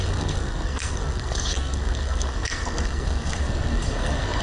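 Close-miked mouth sounds of a person chewing boiled fish and rice: wet smacks and sharp lip clicks every second or so, over a steady low hum.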